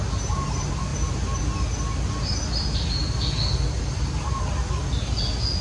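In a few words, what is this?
bird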